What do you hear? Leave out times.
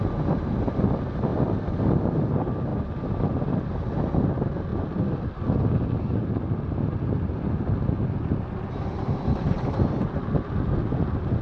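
Wind buffeting the microphone and road rumble from a Kaabo Wolf Warrior X Pro electric scooter riding at speed, with a faint steady whine from its hub motors.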